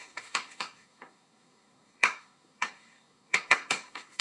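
A paintbrush knocking and clicking against a hard palette and water pots while paint is mixed: sharp light taps in uneven clusters, several in the first second, two single taps in the middle and a quick run of about five near the end.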